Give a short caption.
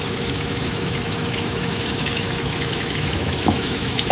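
Whole koi fish (climbing perch) shallow-frying in hot oil in a pan, a steady sizzle.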